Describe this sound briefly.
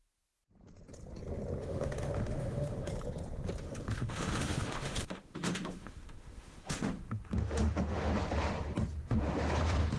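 Hunting gear being handled at a pickup truck's bed.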